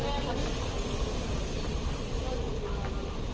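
Airport terminal ambience: a steady low rumble with indistinct voices of people nearby, heard most around the start and again about two and a half seconds in.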